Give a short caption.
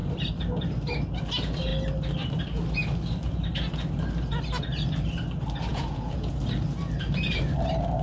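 A mixed flock of aviary finches, zebra finches and Gouldian finches, calling with many short high chirps, with occasional wing flutters as they crowd in to feed from a hand. A steady low hum runs underneath.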